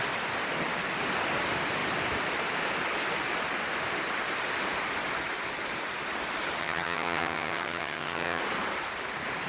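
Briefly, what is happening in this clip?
Small sea waves breaking and washing up onto a sandy shore: a steady rush of surf that swells and eases gently.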